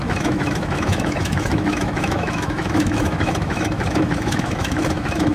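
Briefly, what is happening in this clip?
A 1921 Millars 3 hp petrol sludge pump with an open crank, running steadily with regular knocking beats from the engine, while water gushes from the pump's outlet into a tub.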